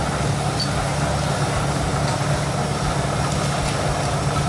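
A steady low rumble, like an engine idling, unbroken throughout.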